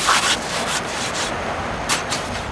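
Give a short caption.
Machinery clattering over a steady noisy rumble, with many irregular knocks and clicks.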